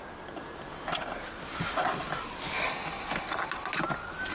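Hard plastic clicks, taps and rattles as a Skoda Octavia 3 glovebox door's opening limiter is worked onto its support. They start about half a second in, grow busier, and end with a sharp click near the end.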